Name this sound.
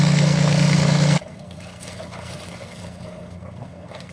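boat engine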